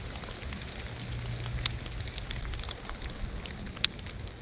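Steady rainfall with individual drops ticking sharply, the sharpest about two seconds in and again about four seconds in.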